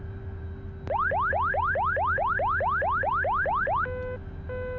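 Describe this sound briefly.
Beechcraft Premier I cockpit aural warnings sounding while the jet sits parked, as in a preflight warning test.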